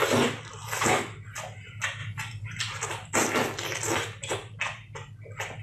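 Close-up mouth sounds of eating octopus: wet slurping as tentacles are sucked in, then chewing, a run of irregular smacks and clicks.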